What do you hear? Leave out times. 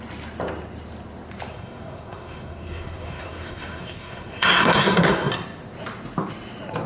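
Chopsticks clinking and scraping against a stainless steel pot while noodles are stirred. A few scattered light taps.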